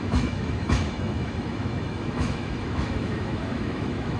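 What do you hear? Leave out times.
Rani Chennamma Express passenger train running at speed: a steady low rumble.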